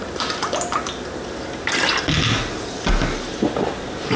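Gulping and sloshing of soda from a 2-liter plastic bottle, with small wet swallowing sounds. About two seconds in comes a sudden, louder knock as the bottle is set down on the wooden table.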